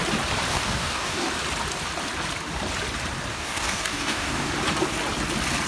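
Speedboat outboard motors running as the boats pull away, a faint steady engine hum that becomes clearer about four seconds in, over water lapping and wind on the microphone.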